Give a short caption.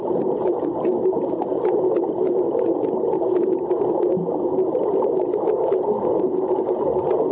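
Underwater sound in a swimming pool picked up by a submerged camera: a steady, muffled rushing hum that runs on without a break.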